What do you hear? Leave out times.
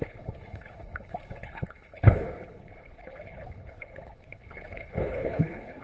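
Underwater sound as picked up by a camera in its housing: water gurgling and rushing past as the spearfisher swims down, broken by irregular sharp knocks and clicks.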